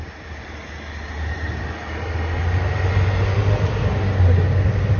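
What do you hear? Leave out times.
Car engine running hard as the car ploughs through deep snow.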